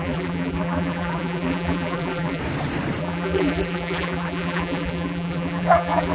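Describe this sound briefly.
Shoreline ambience of small waves lapping and wind buffeting the microphone, with a faint low hum underneath.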